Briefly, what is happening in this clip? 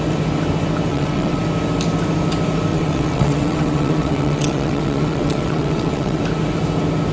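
Steady mechanical hum made of several constant tones, from an unseen household appliance or fan, with faint scattered clicks of chopsticks against the bowl.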